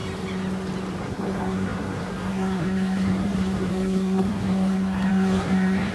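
Honeybee swarm humming at the swarm trap: a steady low buzz of many bees, growing a little louder toward the end.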